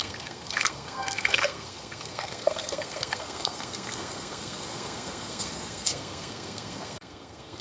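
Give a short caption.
Water trickling and splashing as washed rice is scooped out of its rinse water and tipped into a large aluminium pot of coconut milk, with scattered sharp splashes and clicks.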